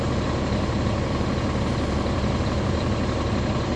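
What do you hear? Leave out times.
The Caterpillar C13 diesel engine of a NABI 40-SFW transit bus running steadily, heard from the back of the passenger cabin. Its pitch holds level throughout, with no revving or gear changes.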